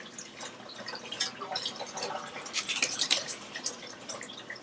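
Butter, onion and garlic in a skillet crackling and ticking softly as they cook, the crackles coming in small clusters, with a short knock near the end.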